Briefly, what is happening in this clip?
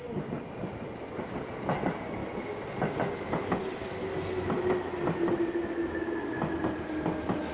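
Seibu Railway electric commuter train running with its motor whine falling slowly in pitch as it slows, and wheels clicking over rail joints.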